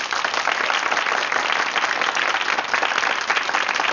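Audience applauding: dense clapping from many hands that breaks in suddenly and keeps going steadily.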